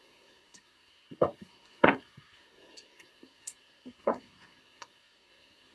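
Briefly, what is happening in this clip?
LEGO bricks being pressed together and handled on a model car: scattered sharp plastic clicks and knocks, several louder snaps among many faint ticks.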